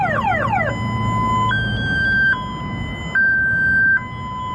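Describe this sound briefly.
SPY 5000m car alarm siren sounding and cycling through its tones.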